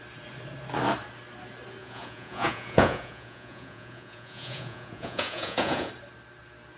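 Fabric being moved and smoothed on a wooden worktable: a few short rustling swishes, with a sharp knock about two and a half seconds in.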